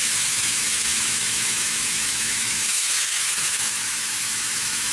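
Seasoned chuck roast sizzling steadily as it sears in a pan on medium-high heat, with a brief louder swell about three seconds in.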